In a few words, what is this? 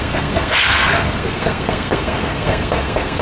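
coloured pencil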